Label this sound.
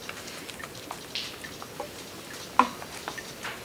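hanging objects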